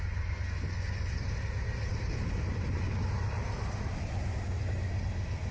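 Freight train passing at a distance with diesel locomotives working: a steady low rumble of engines and rolling cars.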